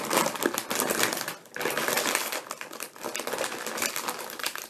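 Plastic bag of tortilla chips crinkling and crackling as it is handled and pulled at to open it, with a short pause about one and a half seconds in.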